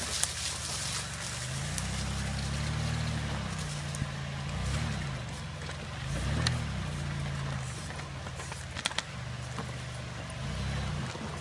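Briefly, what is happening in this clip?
Vehicle engine running while driving a dirt trail, revving up and easing off several times.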